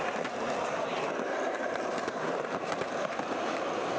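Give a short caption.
Skateboard wheels rolling over concrete, a steady rumble through most of the stretch.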